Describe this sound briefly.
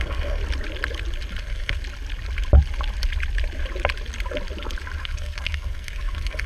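Underwater sound in shallow reef water: a steady low rumble of moving water with scattered faint clicks and a few sharper knocks.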